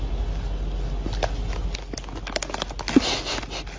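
Plastic snack-chip bag crinkling and crackling as a cat rummages with its head inside it, in quick irregular crackles that get busier after about a second.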